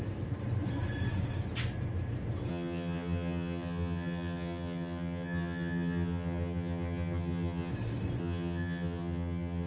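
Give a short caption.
Ex-CIE A class diesel locomotive A39 running light, heard from inside its cab: a steady, loud low drone from its General Motors diesel engine.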